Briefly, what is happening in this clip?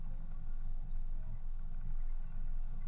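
Pickup truck driving along a dirt track: a steady low engine and road rumble, heard through a camera mounted on the hood.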